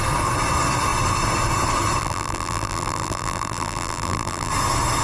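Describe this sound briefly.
Gas stove burner hissing steadily under a saucepan of milk that is heating toward the boil.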